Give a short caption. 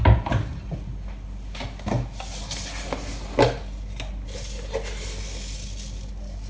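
Kitchen handling sounds: scattered knocks and clicks as a milk carton is poured over beaten eggs in a plate and put down.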